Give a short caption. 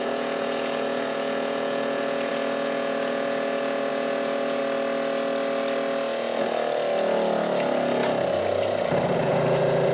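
Grizzly G0704 CNC mill's DC spindle motor running steadily while cutting aluminium under flood coolant.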